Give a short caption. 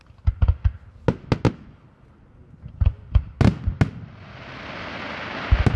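Daytime aerial fireworks: a run of sharp single bangs from bursting shells.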